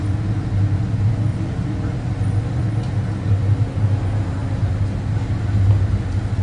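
Steady low droning hum of kitchen machinery, with a few light clicks right at the start.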